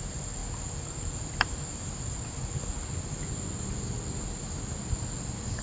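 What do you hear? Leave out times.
Steady, high-pitched chorus of night insects, with about six brief sharp clicks scattered through it.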